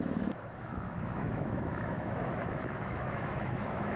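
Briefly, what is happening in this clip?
A helicopter flying past, a steady drone of rotor and engine.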